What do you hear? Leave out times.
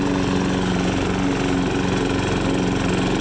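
Lawn-Boy Silver Series EasyMulch walk-behind mower engine running steadily while the mower is pushed across grass, now running after its loose blade was tightened.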